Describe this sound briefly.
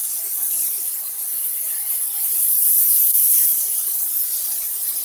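Scallops searing in hot oil in a stainless steel skillet.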